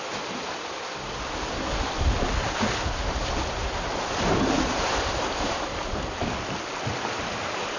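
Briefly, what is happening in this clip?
Ocean waves and the churning wake rushing past the stern of a sailing catamaran under way, with wind buffeting the microphone.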